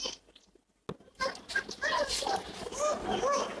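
A small child's high voice making short rising-and-falling sounds, softer than the adult talk around it.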